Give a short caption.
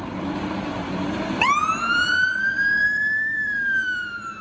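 Fire engines' diesel engines running as they pull out.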